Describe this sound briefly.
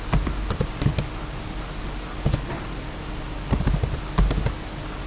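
Computer keyboard keystrokes and mouse clicks in irregular clusters of short taps, over a faint steady background hum.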